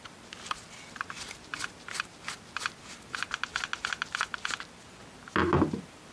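Screwdriver turning in the slot of an old screw in a cast iron Santa coin bank, a run of short scratchy clicks that comes quicker about three seconds in. A louder knock follows about five seconds in.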